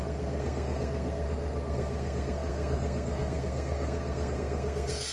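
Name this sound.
diesel train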